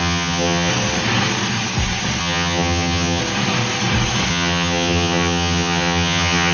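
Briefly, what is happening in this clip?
Spray-booth extractor fan running steadily with a low hum, under the hiss of an airbrush spraying a mist coat of acrylic primer.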